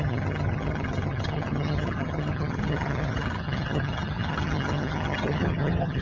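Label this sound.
tractor engine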